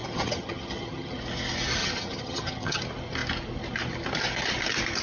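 Loose-leaf tea being shaken from its package into a pot of water: dry rustling and crinkling, growing into a rapid crackle in the last second and a half.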